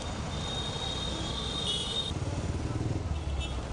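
Street traffic: cars driving past with a steady low rumble of engines and tyres, swelling briefly near the end. A thin high whine runs through the first half and stops about two seconds in.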